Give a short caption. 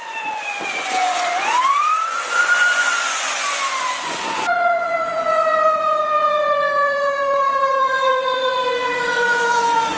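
Fire truck sirens on an emergency response. One siren wails in long, slow falling sweeps.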